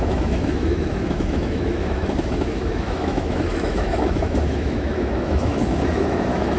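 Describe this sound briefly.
Freight cars (tank cars and covered hoppers) rolling past steadily, their steel wheels running over the rails.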